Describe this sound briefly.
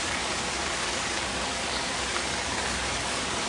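Steady rain falling on a clear plastic dome umbrella.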